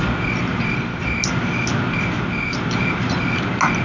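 A faint, high chirp repeating evenly about two or three times a second, with a few light clicks, the sharpest near the end.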